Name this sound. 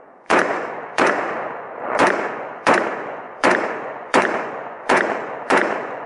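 carbine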